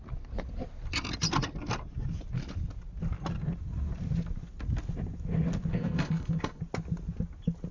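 Wind rumbling on the microphone, with irregular crunches, scrapes and knocks from a handheld camera carried on foot across gravel.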